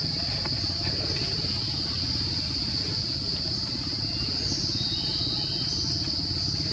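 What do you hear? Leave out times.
Steady, high-pitched drone of insects.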